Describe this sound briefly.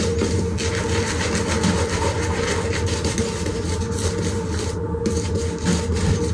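Damascus-steel straight razor scraping through a day's stubble under lather: a faint, fine, crackling rasp of blade strokes.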